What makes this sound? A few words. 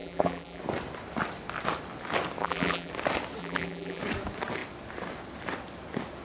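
footsteps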